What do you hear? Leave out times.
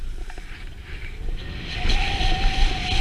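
Snowboard sliding and carving over snow at speed, its edge scraping unevenly, with wind buffeting the body-mounted camera microphone and a low rushing rumble.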